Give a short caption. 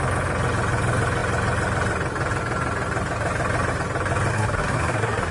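Tractor diesel engine running steadily under load, heard from the driver's seat, as the tractor is forced through deep mud and standing water on a rutted track.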